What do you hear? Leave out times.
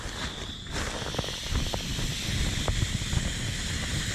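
Inflatable sleeping mat being pressed and rolled flat to deflate: crinkly nylon rustling and crackling throughout.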